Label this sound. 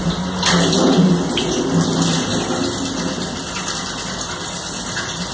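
water tap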